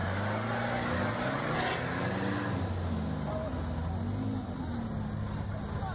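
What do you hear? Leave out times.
Troller 4x4's engine revving up and down under load as it struggles through deep mud, the pitch rising and falling several times over a churning noise.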